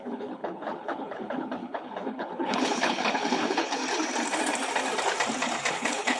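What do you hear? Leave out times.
Tractor-mounted chain trencher digging through dry, stony soil: a dense, rapid rattle and clatter of the digging chain and its teeth, with the tractor running.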